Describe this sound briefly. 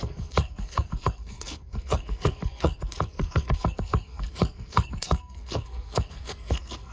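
Gloved fingers patting and pressing raw minced beef flat onto lamb caul fat on a wooden board.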